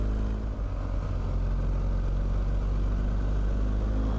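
BMW R1250 GS boxer-twin engine running steadily at a light cruise. Near the end its note starts to rise as the bike picks up speed.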